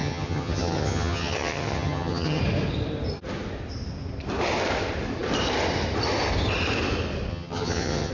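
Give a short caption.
Squash rally: repeated hard thuds of the ball off rackets and the court walls at irregular intervals, with short high squeaks of shoes on the court floor.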